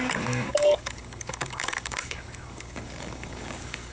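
A few short beep-like tones, then sharp clicks and knocks of a camcorder being handled and set in place, over a low steady hum.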